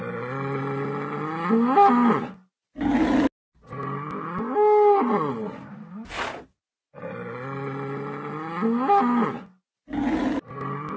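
A bull bellowing four times, each call about two and a half seconds long with a bending pitch. Each call is followed by a short noisy burst.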